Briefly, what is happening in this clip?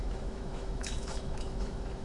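Close-up eating sounds.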